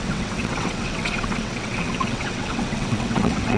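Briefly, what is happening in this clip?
Kayak paddling: the paddle blades dip and water drips and laps at the hull in soft, scattered splashes.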